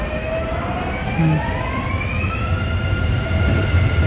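Kintetsu electric train pulling away from a station platform. Its motors give a whine that rises steadily in pitch as it gathers speed, over a low rumble of the wheels that grows louder.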